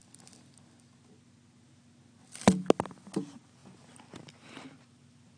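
Handling noise: a quick cluster of sharp knocks and clicks about halfway through, then a few fainter clicks a second or so later.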